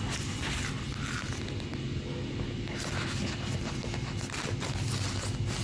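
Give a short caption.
Vinyl inflatable toys crinkling and rustling under a hand, in irregular clicks and crackles.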